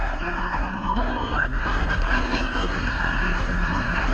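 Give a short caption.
Brushless electric motor of a large RC off-road truck whining, its pitch rising and falling with the throttle, over a steady rush of noise.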